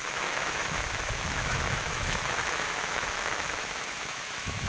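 Steady rain falling on paved ground, an even hiss without a break.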